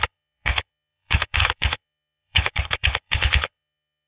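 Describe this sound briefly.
Typing on a computer keyboard: keystrokes in short bursts separated by pauses.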